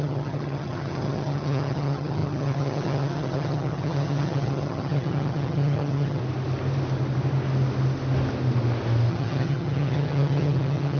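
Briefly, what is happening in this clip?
Large motor yacht running fast through choppy sea: a steady engine drone under the rush of hull spray and waves.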